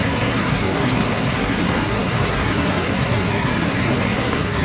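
An engine idling steadily, a constant low-pitched running with no changes in speed.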